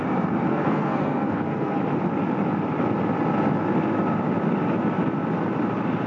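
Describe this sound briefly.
Yamaha MT-15's 155 cc single-cylinder engine running steadily at speed in high gear under a steady rush of wind and road noise.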